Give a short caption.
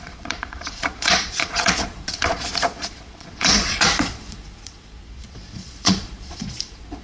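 Trading cards being handled and sorted by hand: a run of short clicks, snaps and rustles as cards are slid and flicked against each other.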